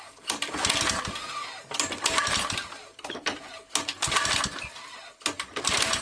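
Mountfield Emblem lawn mower's two-stroke Tecumseh engine being pull-started: several recoil-starter pulls about every one and a half seconds, each a short burst of cranking. The engine turns over on a squirt of flammable spray but does not catch.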